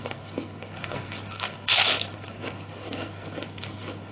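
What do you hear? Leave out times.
Biting and chewing a crisp kerupuk (Indonesian cracker).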